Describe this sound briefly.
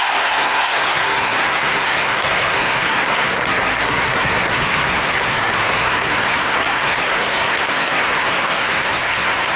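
Audience applauding.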